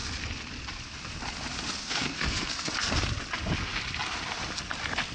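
Riding a mountain bike: wind buffets the action camera's microphone in a low rumble, over a constant crackle of tyres crunching and clattering on rough, stony ground.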